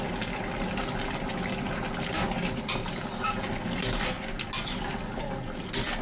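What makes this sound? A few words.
spatula and pan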